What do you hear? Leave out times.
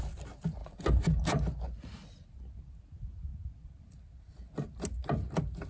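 Metal clicks, knocks and clinks of a Ford Escort Mk3's pedal box as the pedal pivot bar is pulled out and the clutch pedal parts work loose. They come in irregular clusters.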